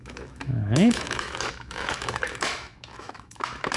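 Clear plastic packaging crinkling as hands pull and unwrap it, a quick irregular run of sharp crackles after about a second.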